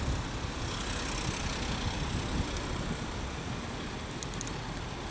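Wind buffeting the microphone on a moving bicycle, over steady city traffic noise. A few faint ticks about four and a half seconds in and a brief high tone about a second later.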